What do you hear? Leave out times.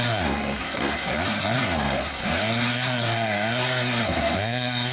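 Stihl 066 and 088 chainsaws running at full throttle at either end of an 87-inch double-ended bar on an Alaskan mill, ripping along an oak log.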